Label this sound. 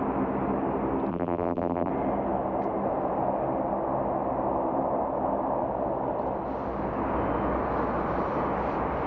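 aircraft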